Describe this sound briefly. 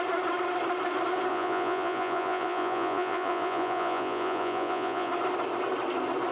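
Metal lathe parting off a spinning steel bar with a cut-off blade at a raised feed rate: the cut sings with a steady, resonant ringing tone over the lathe motor's hum. This is the chuck-and-bar resonance the machinist is trying to feed through.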